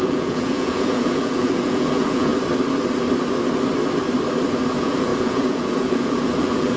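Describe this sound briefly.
Home-built waste oil burner, made from a fire extinguisher bottle, running hot and throttled up: the steady rush of the flame together with the hum of its small air blower, even and unbroken.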